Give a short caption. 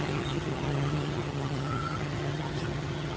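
Crows cawing.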